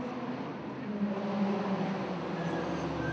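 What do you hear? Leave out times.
Race car engines running at the circuit: a steady engine note.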